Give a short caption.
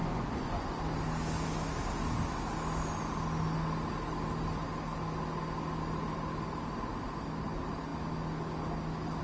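Class 170 Turbostar diesel multiple unit arriving slowly at a platform: a steady low diesel engine hum with a faint steady whine above it.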